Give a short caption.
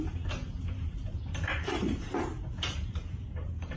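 Hydraulic floor jack being pumped by its long steel handle.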